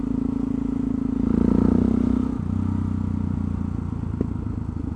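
Yamaha XT660X's single-cylinder four-stroke engine running while the bike rides along, heard from the rider's helmet; the engine note swells for about a second, starting one and a half seconds in, then settles back to a steady run.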